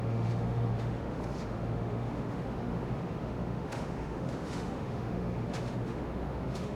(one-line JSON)
{"title": "Lithuania, Anyksciai, under the bridge", "date": "2012-11-10 22:45:00", "description": "night sounds of the flooded river after autumn's rain and a dam in the distance..recorded while waiting for Nurse With Wound live...", "latitude": "55.53", "longitude": "25.10", "altitude": "71", "timezone": "Europe/Vilnius"}